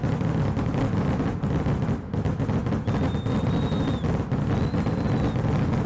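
Very loud, continuous barrage of exploding rockets and firecrackers, cracks packed so tightly they run together with no gaps. Two brief high whistles sound partway through.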